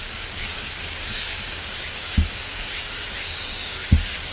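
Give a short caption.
Outdoor summer ambience.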